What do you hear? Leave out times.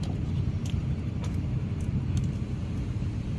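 A steady low rumble, with a few light clicks and knocks of plastic watch-winder parts being handled.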